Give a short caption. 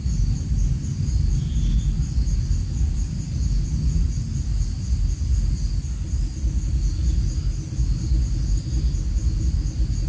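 Outdoor field ambience: a steady low rumble, like wind on the microphone, under a continuous high-pitched trill of insects such as crickets.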